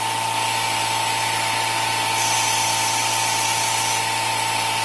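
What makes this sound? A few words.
power tool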